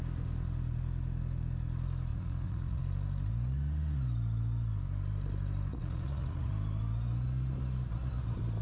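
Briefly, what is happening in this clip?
Honda CBR650's inline-four engine running under way.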